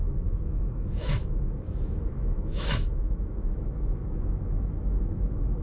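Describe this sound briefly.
Steady low road and engine rumble inside a moving car's cabin.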